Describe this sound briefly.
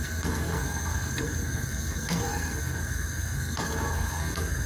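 Metal spoon clinking now and then against a saucepan while sugar water with ginger is stirred to dissolve the sugar: five sharp single clinks at uneven intervals over a steady low hum.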